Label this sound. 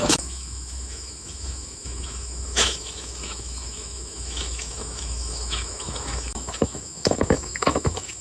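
footsteps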